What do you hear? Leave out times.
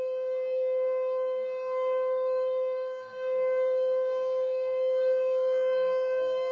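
American Signal T-128 Tornado rotating electromechanical warning siren sounding its steady Alert signal on a scheduled test.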